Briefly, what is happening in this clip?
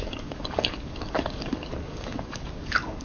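Close-miked chewing and biting of fruit-shaped sweets, with frequent small mouth clicks and smacks scattered throughout.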